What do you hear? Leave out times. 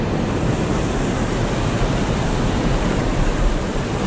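River whitewater rushing over rock shoals close to the microphone, a loud steady rush.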